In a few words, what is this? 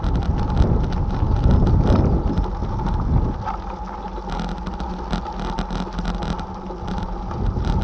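wind noise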